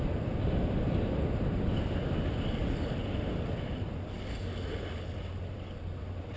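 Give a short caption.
Wind buffeting the microphone of a camera mounted on a moving car's hood, mixed with the car's road noise.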